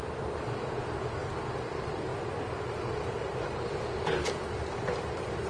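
Steady low hum and rumble of outdoor background noise, with one short sharp knock about four seconds in.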